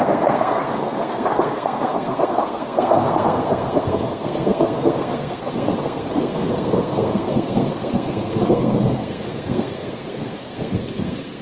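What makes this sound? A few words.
thunder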